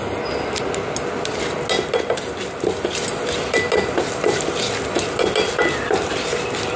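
A wooden spatula stirring spice powders into a tempering in hot sesame (gingelly) oil in a metal pressure cooker. The oil sizzles steadily, and from about two seconds in the spatula knocks and scrapes irregularly against the pot.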